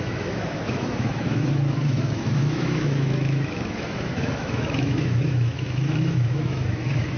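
Motorcycle engines running past, a steady low drone that swells and eases several times.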